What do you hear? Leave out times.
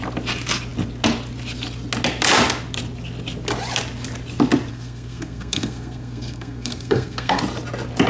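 Gloved hands handling the plastic top of a fuel pump assembly and its fuel lines and wiping them with a shop towel: irregular rustling and crinkling with light clicks and knocks.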